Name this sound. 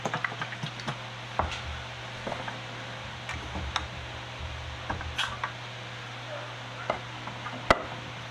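workbench handling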